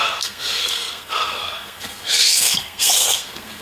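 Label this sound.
eating sounds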